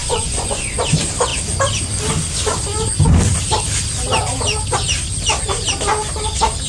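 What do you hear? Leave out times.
Chickens clucking in the background, with many short, high, falling chirps scattered throughout.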